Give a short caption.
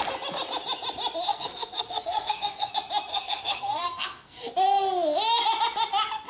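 Baby's belly laugh.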